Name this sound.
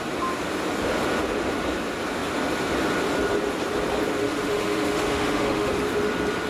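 electric train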